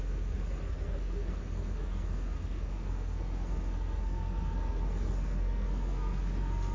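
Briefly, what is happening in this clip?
Inside a Volvo B12BLE low-entry bus under way: the steady low drone of its rear-mounted 12-litre six-cylinder diesel and road noise, heard from the rear seats.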